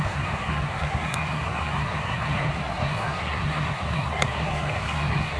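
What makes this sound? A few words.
jet engine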